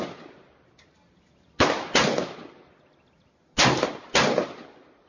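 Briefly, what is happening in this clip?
Gunshots on a shooting range.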